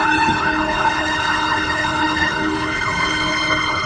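Siren sounding a fast yelp, its pitch rising and falling about three times a second without a break.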